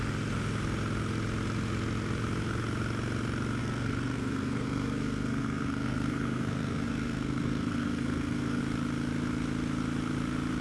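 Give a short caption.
Motorcycle engine running at a steady, unchanging pitch, with wind noise on the microphone.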